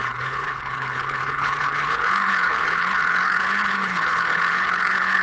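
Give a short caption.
Off-road racing car's engine heard from inside the cockpit, running hard at speed.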